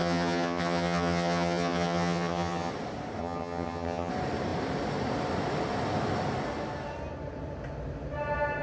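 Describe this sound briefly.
The museum's inclined cable car running in its tunnel shaft.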